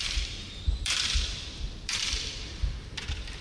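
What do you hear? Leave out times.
Kendo fencers' kiai shouts.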